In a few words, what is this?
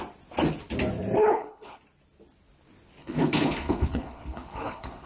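dog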